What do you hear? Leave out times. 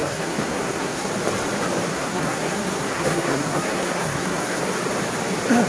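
Steady rush of a rocky mountain stream with a thin waterfall splashing onto the boulders.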